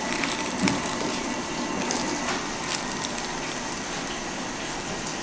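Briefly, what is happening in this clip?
Steady sizzling hiss of battered loaches deep-frying in a wide pan of oil.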